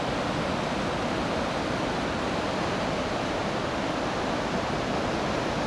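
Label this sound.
creek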